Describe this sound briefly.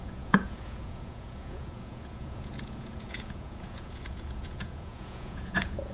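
A small metal spoon clicks and scrapes against a small glass bowl in a few light, sharp clinks.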